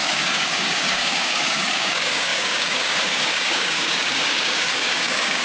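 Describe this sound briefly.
Small mountain waterfall pouring down a rock face into a rock pool: a steady rush of falling water.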